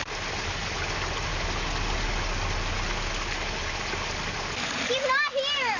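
Creek water rushing steadily over rocks, an even hiss. A child's voice calls out briefly near the end.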